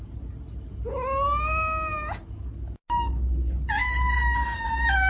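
Domestic cat meowing: two long, drawn-out meows, the second higher than the first and stepping down in pitch near its end.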